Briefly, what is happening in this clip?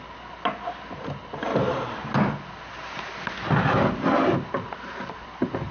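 Wooden drawers of a vintage apothecary cabinet sliding in and out, wood rubbing on wood.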